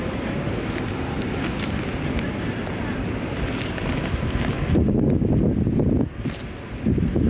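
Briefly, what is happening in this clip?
City road traffic and engine noise while moving along a street.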